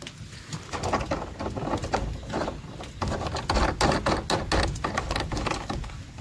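Light, irregular clicks and scrapes as a female-to-female garden hose adapter is screwed by hand onto a brass hose bibb.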